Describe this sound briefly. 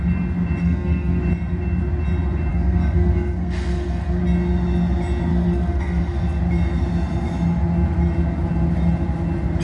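Freight train with diesel locomotives passing close by at a grade crossing: a loud, steady engine and rail rumble, with a few steady high tones held over it.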